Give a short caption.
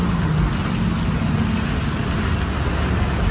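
Street traffic in snow: a city bus's engine drone as the bus approaches along the slushy road, over a steady hiss of tyres and wind.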